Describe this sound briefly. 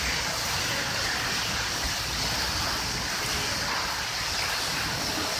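Steady rushing of muddy floodwater running over the ground in heavy rain, a constant hiss with no breaks.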